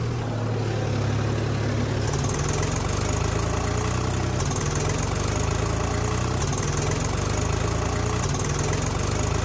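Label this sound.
tractor engine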